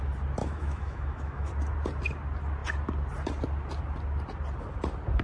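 Tennis rally on an outdoor hard court: a string of sharp pocks from racket strikes and ball bounces, several seconds apart and unevenly spaced. A low steady rumble runs underneath and stops about four and a half seconds in.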